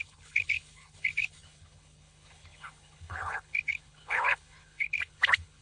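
Quail calling: short paired high notes repeated about every half second, with louder, rougher calls about three and four seconds in and a few sharp high notes near the end, over a steady low hum.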